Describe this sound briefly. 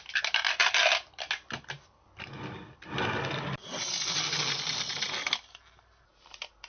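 Marbles clicking and clattering as they are tipped from a toy dump truck onto a wooden slope.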